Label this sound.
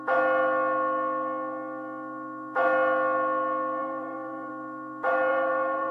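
church bell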